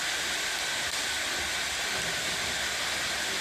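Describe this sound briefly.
Steady outdoor hiss with a few faint, short high-pitched ticks scattered through it.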